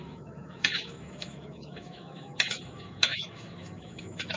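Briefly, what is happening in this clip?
Wood-fired hearth with a wok cooking on it: a faint steady low rumble with about five sharp crackling pops scattered through, from the burning firewood or the fish spitting in the pan.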